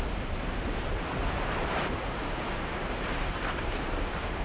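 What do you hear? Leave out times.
Nyiragongo's lava lake churning with a steady low rumble like heavy surf.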